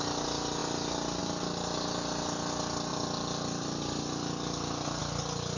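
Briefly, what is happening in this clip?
An engine idling steadily.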